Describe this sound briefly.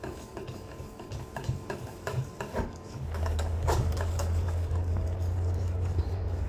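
Wire whisk beating thick, wet pancake batter in a stainless steel bowl.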